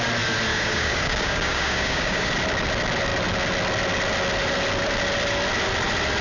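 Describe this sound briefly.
Super mini race truck's engine running at track speed, heard from inside the cab and loud enough to overload the recording. The engine pitch holds fairly steady with small rises and dips through the turn.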